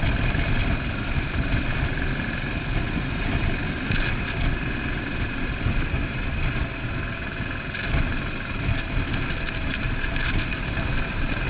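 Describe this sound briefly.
Single-cylinder 650 dual-sport motorcycle riding along a sandy dirt track, its engine running steadily under way with track noise. There are a few sharp clicks or knocks.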